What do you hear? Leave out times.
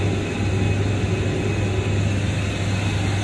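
Steady drone of refinery machinery: a constant low hum under an even hiss, unchanging throughout.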